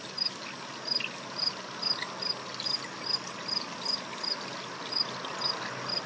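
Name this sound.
cricket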